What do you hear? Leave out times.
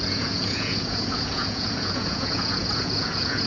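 Steady, high-pitched chorus of insects.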